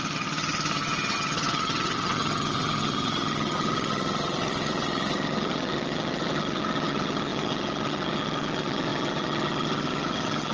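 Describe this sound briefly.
Large vertical band saw running and cutting through a wooden plank, a loud steady machine noise whose pitch sags and recovers a few times as the wood is pushed through the blade.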